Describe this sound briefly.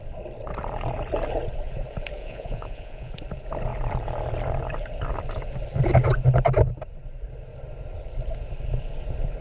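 Muffled water noise heard through an underwater camera just below the surface: a steady low rumble with several louder sloshing bursts.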